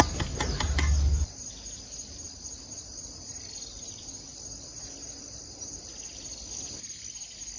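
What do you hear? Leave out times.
Steady high-pitched insect chorus with a fast, even pulsing trill.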